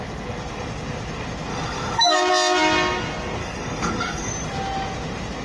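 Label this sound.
locomotive horn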